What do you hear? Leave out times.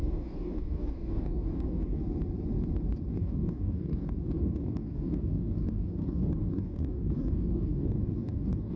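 Cabin noise inside a Boeing 737-800 moving on the ground: a steady, loud rumble of its CFM56 engines and rolling gear.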